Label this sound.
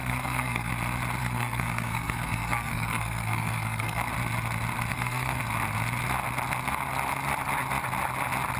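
motorboat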